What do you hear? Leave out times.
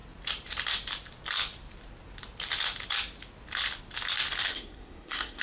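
Plastic 3x3 Rubik's cube being turned fast during a speedsolve.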